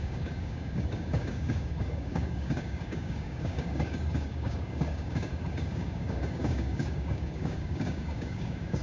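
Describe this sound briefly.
Open-top freight gondola wagons rolling past at close range: a steady rumble of steel wheels on the rails with continual clickety-clack over the rail joints.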